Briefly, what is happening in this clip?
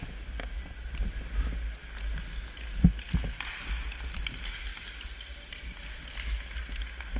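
Sled hockey sled gliding on rink ice. Its blades hiss, and the picks on the player's sticks scrape and chop into the ice as he pushes himself along.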